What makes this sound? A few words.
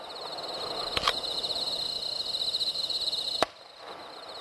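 fireworks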